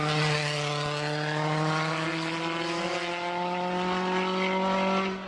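Hyundai i20 R5 rally car's engine pulling hard as it drives past, one steady engine note rising slowly in pitch as it accelerates. The sound breaks off just before the end.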